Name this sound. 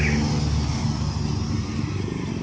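motorcycle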